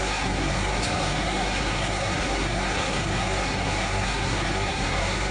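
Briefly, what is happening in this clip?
Bosch Classixx WTL6003GB condenser tumble dryer running: a steady, even hum of its motor and fan.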